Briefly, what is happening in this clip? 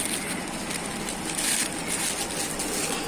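A thin plastic bag crinkling as powder is shaken out of it into a glass jar, with two brief louder rustles.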